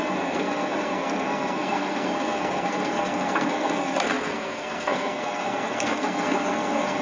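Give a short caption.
A hammer tapping a centre punch on a small steel block on an anvil: sharp metallic knocks in short groups, about a dozen in all.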